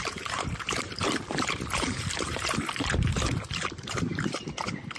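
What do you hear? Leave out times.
Water trickling from a plastic bottle into a dog's water bowl while a Staffordshire bull terrier laps from it. The sound is a dense run of quick, irregular wet clicks and splashes.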